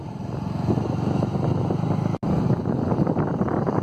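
Steady low engine rumble of a moving vehicle, with wind buffeting the microphone. The sound drops out for an instant a little past halfway.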